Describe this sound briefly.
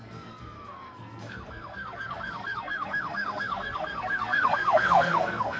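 Police car siren.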